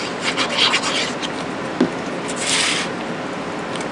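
Decorative paper and card being handled and rubbed by hand. There is a single sharp click about halfway through and a brief rubbing swish of paper just after it.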